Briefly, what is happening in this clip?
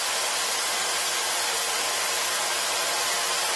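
Yanmar AE447 combine harvester running under working load as it cuts and threshes standing grain. Its engine and threshing machinery make a loud, steady drone carrying a few constant whining tones.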